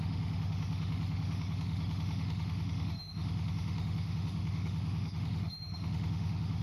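Diesel engine driving a clay brick extrusion machine, running steadily with a fast, even beat.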